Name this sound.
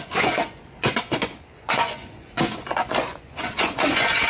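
shovel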